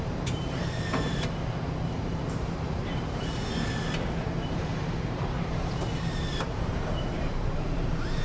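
A handheld power nutrunner driving fasteners into a car underbody, running in four short whirring bursts a couple of seconds apart, over steady assembly-line noise.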